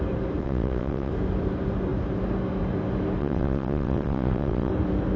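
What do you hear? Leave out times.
TGV Réseau high-speed trainset standing at the platform, its on-board equipment running with a steady hum and several held tones.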